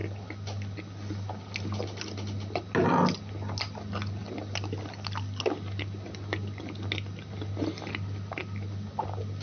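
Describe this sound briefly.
Close-miked chewing of a spoonful of beans in tomato sauce: wet mouth sounds and many small clicks.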